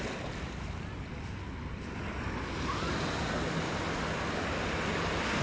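Small sea waves breaking and washing up the sand at the water's edge, with wind on the microphone. The wash swells louder about halfway through.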